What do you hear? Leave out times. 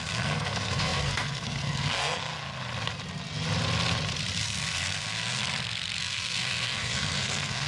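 Demolition derby cars' engines running and revving, rising and falling in pitch.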